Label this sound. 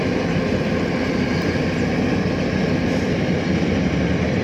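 combine harvester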